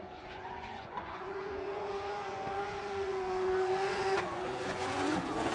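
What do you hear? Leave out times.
Drift car engine revving hard at high rpm, its pitch rising and falling as the throttle is worked through a slide.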